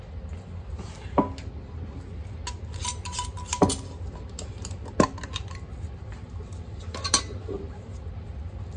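Sharp clinks and knocks of dye jars and their lids being handled on a workbench: four louder strikes a second or two apart, each with a short ring, among a few fainter taps, over a low steady hum.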